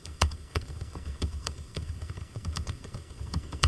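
Typing on a computer keyboard: a run of irregularly spaced keystrokes as a word or two is typed out.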